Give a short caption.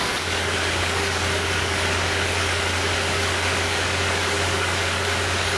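The 1921 American LaFrance fire truck's 14-litre, 900-cubic-inch T-head engine running steadily under way, with wind and road noise.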